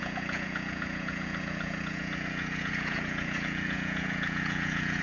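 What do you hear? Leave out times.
Small Honda petrol engine on a two-wheel hand tractor running steadily as it works a flooded rice paddy.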